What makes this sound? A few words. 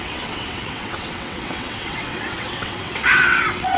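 crow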